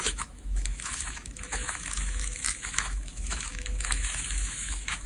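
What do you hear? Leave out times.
Clear green slime coated in a fluffy white layer being squeezed, folded and stretched by hand, crackling and popping with many small clicks.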